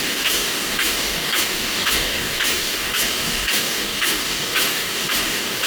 field irrigation system ... parabolic ... Bauer SR 140 ultra sprinkler ... to Bauer Rainstar E irrigation unit ... standing next to the sprinkler ... bless ...
Yorkshire and the Humber, England, United Kingdom